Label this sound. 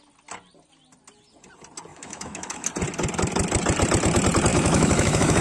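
diesel engine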